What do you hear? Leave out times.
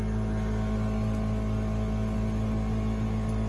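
A CFMOTO Uforce 600 UTV's engine and CVT drivetrain hold a steady, high-revving drone at about 6,500 rpm near top speed in high range.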